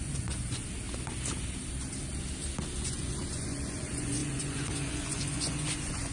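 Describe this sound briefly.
A basketball bouncing on a concrete court.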